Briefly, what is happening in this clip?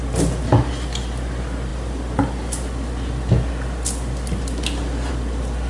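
Scattered small clicks and knocks of kitchen objects being handled on a counter.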